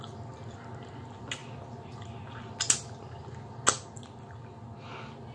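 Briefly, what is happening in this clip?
A person chewing and smacking their lips while licking food off their fingers. A few short wet mouth clicks.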